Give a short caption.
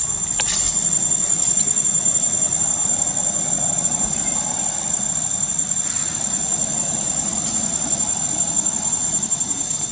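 Steady high-pitched insect drone over a low, steady rumble.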